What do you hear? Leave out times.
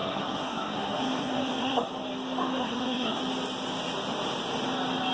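Fabric bonding (laminating) machine with a conveyor belt running, its rollers turning as fabric feeds through: a steady mechanical running noise with a constant hum.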